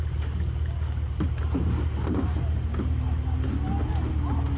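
A speedboat's outboard motor running out on the lake, heard from afar as a faint steady drone that comes through more clearly in the second half.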